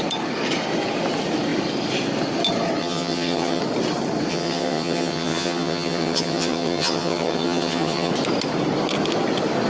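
Outdoor ambience: a steady low background rumble, with scattered sharp clicks and ticks, about eight of them, spread irregularly through it.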